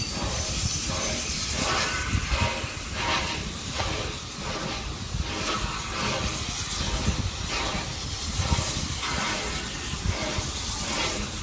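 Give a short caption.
Steam hissing from a standing Victorian Railways R class steam locomotive, a steady rushing hiss broken by uneven pulses.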